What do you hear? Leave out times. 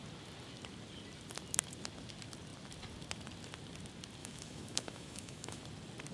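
Open wood fire burning, a steady hiss with scattered sharp crackles and pops from the burning logs.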